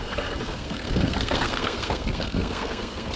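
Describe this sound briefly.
Mountain bike riding down a dirt trail: knobby tyres rolling over dirt and dry leaves, with the bike knocking and rattling over bumps and wind rumbling on the camera microphone.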